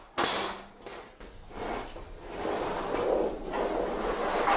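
Perforated sheet-metal front grille of an electric heater being pulled off its housing: a sharp clack about half a second in as it comes free, then a few seconds of scraping and rubbing as it is handled and slid aside.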